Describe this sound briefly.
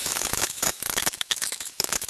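Irregular metal clinks, knocks and scrapes from hand work on the parts of a Massey power hammer being dismantled.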